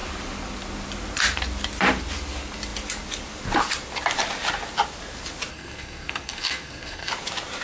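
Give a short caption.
Thin cardboard being folded and handled by hand: scattered small clicks and crinkles, with a few brief louder rustles.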